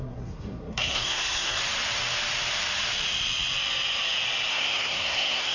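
Handheld angle grinder cutting in about half a second in, then grinding steel clamped in a bench vise: a steady, loud, high-pitched grinding whine and hiss.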